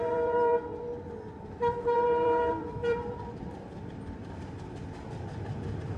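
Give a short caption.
Sri Lanka Railways diesel locomotive sounding its multi-tone horn.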